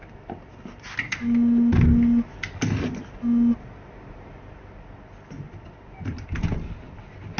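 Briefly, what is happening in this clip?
Handling noises of an airsoft M249 and its plastic box magazine: scattered clicks and plastic knocks as the box is fitted and removed.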